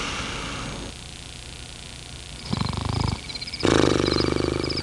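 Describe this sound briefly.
A sleeping person snoring.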